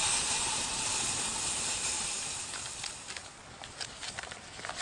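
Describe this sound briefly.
Wood campfire hissing steadily, with a metal pot set in its glowing embers.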